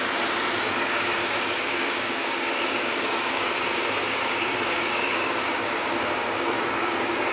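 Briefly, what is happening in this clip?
Boeing 737 airliner's twin jet engines at taxi power: a steady jet rush with a high whine.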